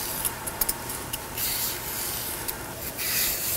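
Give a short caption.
Vegetable peeler shaving thin ribbons off a mooli (daikon radish).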